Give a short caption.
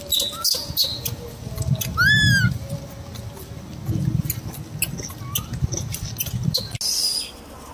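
Infant macaque giving short high squeaks that rise and fall.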